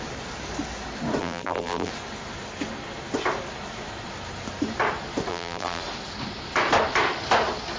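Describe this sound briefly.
A heavy fish knife cutting a mackerel tuna against a hard table. Light knocks and scrapes of the blade come first.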